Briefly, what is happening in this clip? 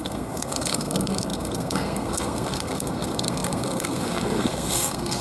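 Small fish flopping on a concrete pier, a string of irregular light slaps and taps, over a steady low background noise.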